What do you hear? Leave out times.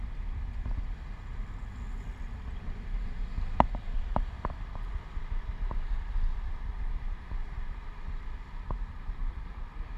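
Wind rushing over the microphone and a low rumble while riding a bicycle on pavement, with a few sharp clicks.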